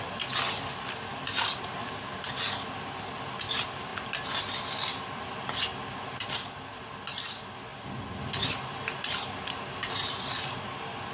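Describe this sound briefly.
A utensil stirring and scraping through thick creamy chicken à la king in a stainless steel pan, in many short strokes.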